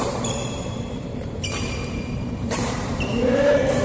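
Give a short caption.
Badminton rally.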